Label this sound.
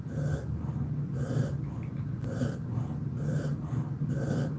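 dog breathing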